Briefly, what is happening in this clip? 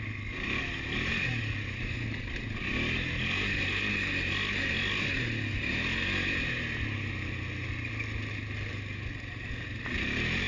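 Polaris quad bike's engine running under way.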